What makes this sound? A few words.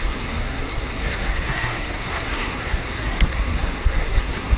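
footsteps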